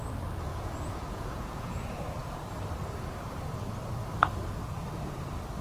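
A single sharp click of a putter face striking a golf ball on a putt, about four seconds in, over a low steady outdoor background.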